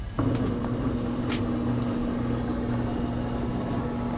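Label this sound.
trommel screener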